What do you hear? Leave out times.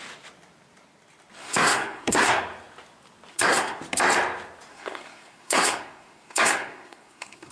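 Pneumatic fastening gun driving fasteners through asphalt roof shingles into plywood sheathing: sharp shots in quick runs of two to four, with pauses between runs.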